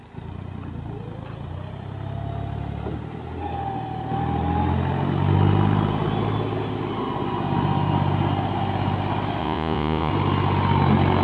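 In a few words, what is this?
tractor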